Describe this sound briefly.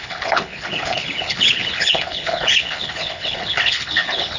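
A flock of young Muscovy ducks peeping constantly, many short high calls overlapping, with scattered sharp clicks and taps.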